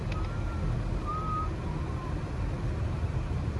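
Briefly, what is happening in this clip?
Steady low rumble of a vehicle heard from inside its cabin: engine and snow tires running on a snow-covered road.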